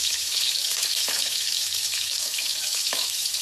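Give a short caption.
Chopped green chili sizzling as it is scraped into hot oil and spice seeds in an aluminium wok, with sharp clicks of a spoon against the cutting board and pan.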